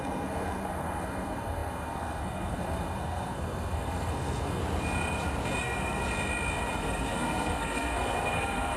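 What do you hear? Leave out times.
Union Pacific train approaching from a distance: a steady rumble.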